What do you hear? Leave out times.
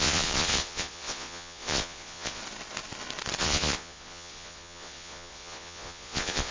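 Crackling bursts of static over a steady hiss, picked up in the audio of an analog FPV drone video link as the drone flies.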